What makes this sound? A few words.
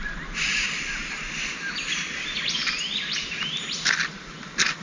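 birds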